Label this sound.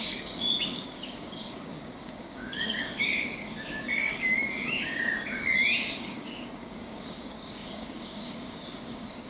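bird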